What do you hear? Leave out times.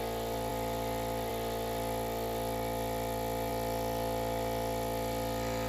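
Central Pneumatic 21-gallon 2.5 HP oil-lubricated air compressor running steadily under load with a constant mechanical hum, building tank pressure on newly replaced reed valves.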